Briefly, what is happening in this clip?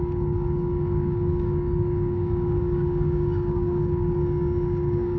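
Cabin noise of an Airbus A321 taxiing: a steady low engine rumble with a constant droning hum over it.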